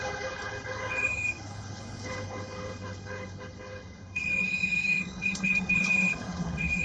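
Car horns honking in long, steady blasts. From about four and a half seconds in, a high, shrill tone sounds in several short blasts over the low hum of an approaching engine.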